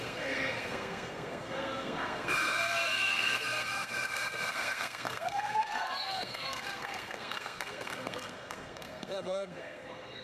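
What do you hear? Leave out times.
Hubbub of spectators and coaches shouting in a large echoing gym during wrestling bouts.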